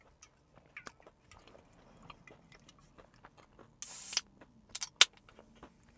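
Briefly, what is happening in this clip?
Close, quiet chewing and crunching as a Korean corn dog with fried batter, dipped in spicy tteokbokki sauce, is bitten and eaten.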